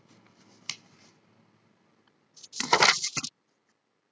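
A brief rustling, crackling handling noise lasting about a second, heard through a video call, after which the sound cuts out to dead silence.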